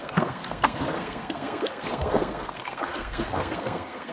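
Water splashing and lapping around a kayak moving on a river, with many small irregular splashes and drips.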